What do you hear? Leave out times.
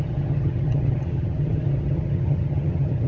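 Car driving at motorway speed: a steady low rumble of engine and tyre road noise.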